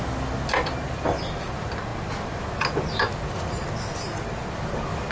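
A few light clicks and taps from hand tools and parts being handled on the scooter, over a low steady hum.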